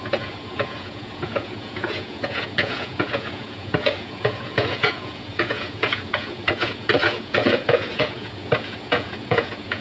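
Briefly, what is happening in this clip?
Wire whisk tapping and scraping against a plastic mixing bowl as batter is pushed out into a glass jug: a run of irregular light clicks.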